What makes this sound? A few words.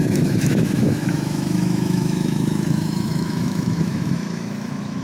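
vehicle engine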